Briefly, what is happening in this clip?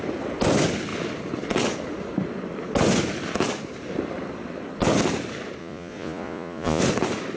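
Bright Star Aerial Array 25-shot barrage cake firing shot after shot.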